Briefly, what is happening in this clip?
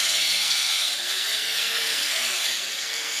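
Angle grinder cutting through the old mild-steel exhaust pipe, a steady high grinding hiss.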